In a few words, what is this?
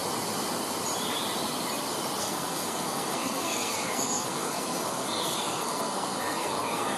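songbird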